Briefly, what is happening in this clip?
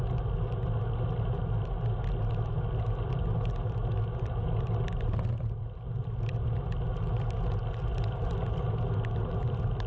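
Steady low rumble of a moving road vehicle.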